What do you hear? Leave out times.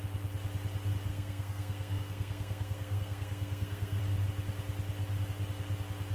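Steady low electrical hum with a fainter higher whine, fluttering rapidly in level: the background noise of a recorded air traffic control radio channel between transmissions.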